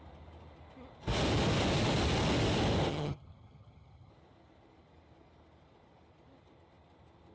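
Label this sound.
balloon burner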